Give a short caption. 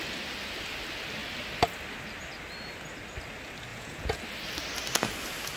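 Popcorn kernels popping one at a time inside a lidded pot of oil over a fire.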